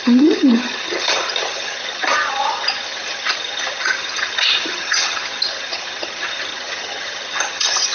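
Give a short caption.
Metal knife and fork clinking and scraping against a wooden serving board while corn kernels are gathered onto the fork: a scatter of short, sharp clicks at an uneven pace.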